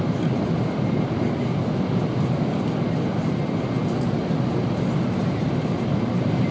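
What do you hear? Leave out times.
Steady low rumble of an N700 series Shinkansen running at speed, heard from inside the passenger cabin, with a faint steady high tone above it.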